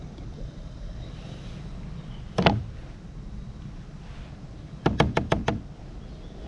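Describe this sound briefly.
Cookware being handled on a camping stove.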